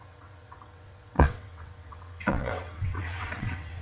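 A sharp knock about one and a half seconds in, then rustling and a few softer knocks, over a steady low hum.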